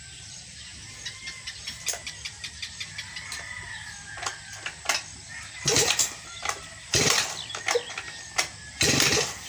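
Backpack brush cutter being pull-started: three short yanks of the recoil starter cord, one to two seconds apart, and the engine does not catch. Light clicks of handling come before the pulls.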